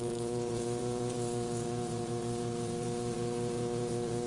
Soundscapes > Other
Acoustic Emission from a 500 kV Reactor Bank - Power Substation
Acoustic Emissions from Reactor Bank in a Power Substation (500 kV - 60 Hz). With low noise of Corona Discharge. - Recording date: May 13, 2025 - 15:30. - Recorder: Zoom, model H1N - Barreiras, State of Bahia, Brazil Citation: ARAUJO, R. L., Reactor Bank in a 500 kV Power Substation. Barreiras, Brazil.
Acoustic, Corona, Discharge, Electric, Power, Reactor